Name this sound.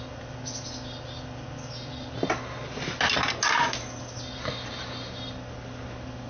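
bird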